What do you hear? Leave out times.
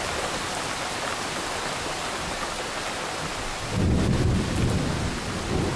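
Steady rain with rolling thunder.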